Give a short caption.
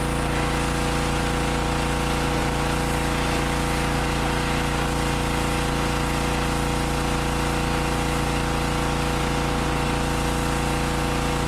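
Gas pressure washer's 4 HP 160cc single-cylinder engine running steadily at a constant speed.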